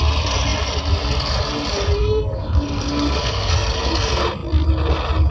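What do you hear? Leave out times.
Small electric motor and geared drivetrain of a 1/10-scale RC rock crawler whining as it drives, the whine shifting in pitch and starting and stopping as the throttle changes.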